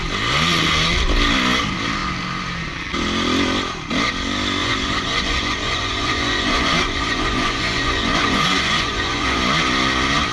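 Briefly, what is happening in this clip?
Enduro motorcycle engine heard from the bike's onboard camera, revving up and falling back over and over as the rider works the throttle through a dirt test, with occasional knocks from the bike over bumps.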